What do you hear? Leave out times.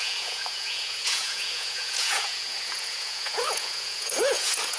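Steady, high-pitched buzzing of forest insects, with scattered short clicks and rustles among the branches.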